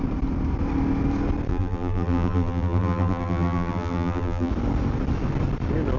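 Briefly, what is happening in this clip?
Ducati Multistrada V4 Pikes Peak's V4 engine under way, with wind noise on the microphone.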